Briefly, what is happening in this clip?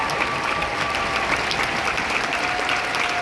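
Large theatre crowd applauding steadily, dense clapping.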